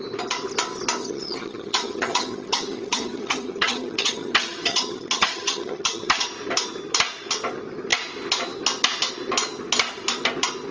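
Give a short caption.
Hammer blows on a set tool held against a hot curved steel firebox plate for a Sentinel S4 steam waggon, forming the plate.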